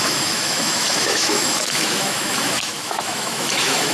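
Scattered crackles and taps as young macaques scramble over dry leaf litter and onto a tree trunk, the sharpest click nearly three seconds in, over a steady hiss of forest background.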